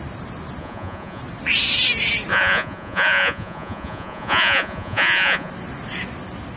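Hooded crow cawing: a first call about one and a half seconds in, then four loud caws in two pairs, and a faint short caw near the end.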